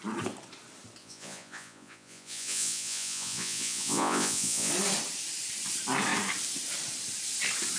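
Small dog growling in short bursts while it tugs on a towel in play. A steady hiss comes in about two seconds in and lasts to the end.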